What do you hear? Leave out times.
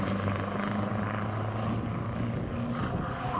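Rally hatchbacks' engines at racing revs.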